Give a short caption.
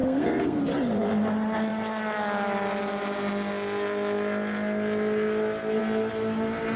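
Two drag-racing cars, a Subaru Impreza and a Toyota, accelerating hard off the line.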